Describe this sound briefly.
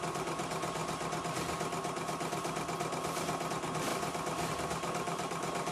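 CNY E900 portable embroidery machine stitching out a design: the needle runs at a fast, steady rate with a constant mechanical hum as the embroidery arm moves the hoop.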